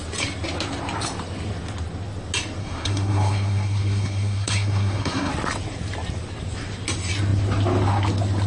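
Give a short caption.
Metal spoon stirring a thick curry in a large pot: soft sloshing and scraping with scattered sharp clinks of the spoon against the pot, over a low steady hum.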